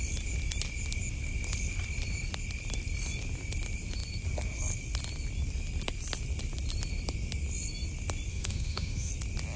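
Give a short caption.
A single insect trilling steadily at a high, even pitch, over scattered sharp crackles from a wood bonfire.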